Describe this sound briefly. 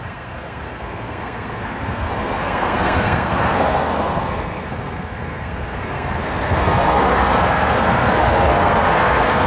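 Road traffic: cars passing one after another, each swelling and fading.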